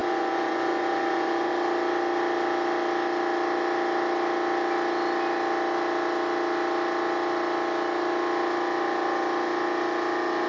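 Steady machine drone with several held tones that do not waver, from a motor-driven machine running in the shop.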